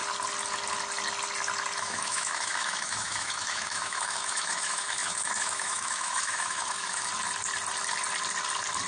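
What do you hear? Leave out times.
A thin stream of running water pouring steadily into a plastic bird-bath basin.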